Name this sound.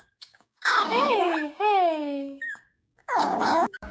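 dog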